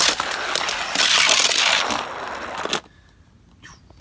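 A die-cast toy car rolling down a plastic racetrack, a continuous rattling rolling noise that stops abruptly about three seconds in.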